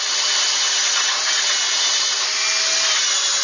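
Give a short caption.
Angle grinder running with an abrasive disc pressed against the steel of an old axe head, sanding and polishing its surface: a steady motor whine under a loud hissing rasp of abrasive on metal. The motor's pitch wavers slightly.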